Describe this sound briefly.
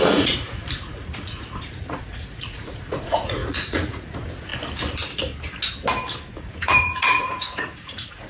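Table eating sounds.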